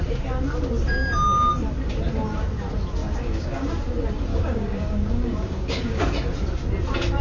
Istanbul, Besşiktaş, bus waiting to get packed
If Istanbul is an organism, the streets of Istanbul are the veins of the city. Its blood pressure is very low though. The vehicles are slow and bulky, the roads are often narrow and clogged. The bus, a major corpuscle, is waiting to get entirely packed with passengers, so that all capacities are fully in use. You will find a very complex and dense cell structure in the interior of the vehicle. Once you cannot move anymore, the bus may go on its way.